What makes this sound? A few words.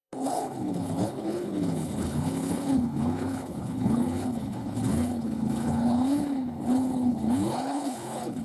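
jeep engine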